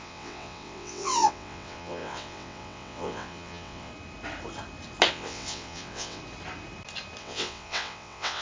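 A dog gives one short whine that sweeps upward in pitch about a second in, followed by scattered sharp clicks and taps.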